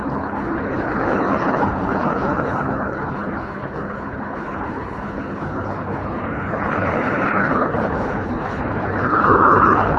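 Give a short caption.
Roadside traffic: vehicles passing.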